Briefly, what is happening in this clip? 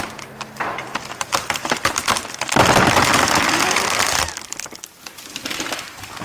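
Five sharp blows driving a felling wedge into the back cut of a huge conifer.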